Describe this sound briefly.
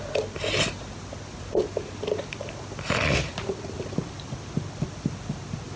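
Plastic squeeze bottle of thick glue being squeezed by hand, with faint squelching and crackling and scattered small clicks as the glue comes out into a plastic container.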